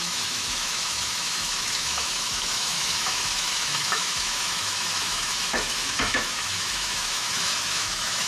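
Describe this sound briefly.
Chicken pieces sizzling steadily in hot oil in a frying pan over high heat as they are stir-fried, with a few sharp clicks of a utensil against the pan.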